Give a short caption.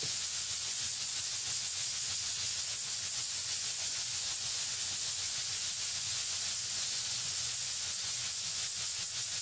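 Steam iron hissing steadily as it is pressed through a terry towel onto carpet to heat a stain cleaner, with the fast scratching of a stiff hog-hair brush scrubbing the carpet fibres.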